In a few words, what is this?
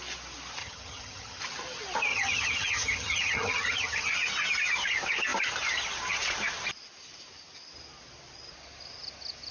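chicken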